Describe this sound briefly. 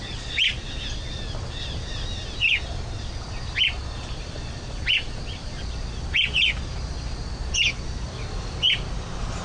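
Wild songbirds calling.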